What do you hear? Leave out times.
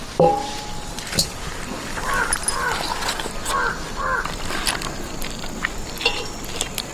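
Hands stripping cooked fish flesh off the bones on banana leaves: soft rustling of the leaves and scattered small clicks.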